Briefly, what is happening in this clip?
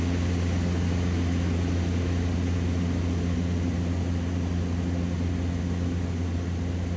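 Cessna Caravan's single PT6A turboprop engine and propeller running steadily in cruise flight, heard inside the cabin: a loud, even low hum with a few steady tones above it.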